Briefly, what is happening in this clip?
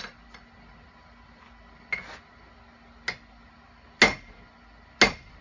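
Hammer blows on leaf-spring steel over an anvil as a knife blade is forged.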